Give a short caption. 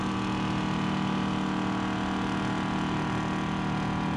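1974 White Road Boss's 8V71 two-stroke Detroit Diesel running hard at steady revs under load, doing a burnout with the drive tyres spinning.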